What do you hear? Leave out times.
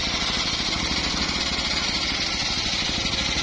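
Bench circular saw cutting through a log, driven by a single-cylinder diesel engine running steadily under load.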